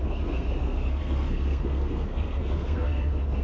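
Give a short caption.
Steady low rumble of wind buffeting the microphone on a fishing boat at sea, with an even hiss of sea noise over it.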